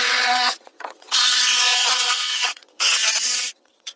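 A DeWalt 20V cordless jigsaw with a wood blade cutting through 1-inch XPS foam insulation board, its motor giving a steady hum with a hissing cut. It runs in three stretches, stopping briefly about a second in and again near three seconds.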